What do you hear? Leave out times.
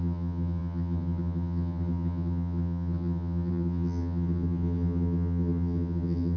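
Steady cabin rumble of a Boeing 737 MAX 8 airliner in flight, with engine and airflow noise heard at a window seat over the wing, flaps extended for the approach.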